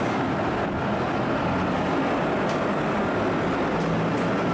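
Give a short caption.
FS E656 electric locomotive pulling out and rolling slowly past at close range.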